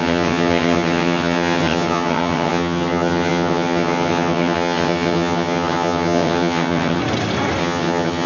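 Several motorcycle engines running in slow, crawling street traffic, making a steady, unbroken rumble mixed with the chatter of a crowd.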